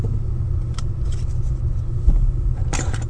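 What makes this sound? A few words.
plastic wrap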